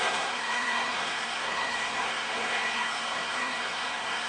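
Mobile crane's engine running steadily while it holds a suspended load: a continuous drone with a faint steady hum, and a few light clicks right at the start.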